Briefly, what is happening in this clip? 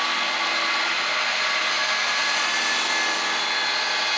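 Case tractor's diesel engine running steadily under load as it pulls a disc harrow past.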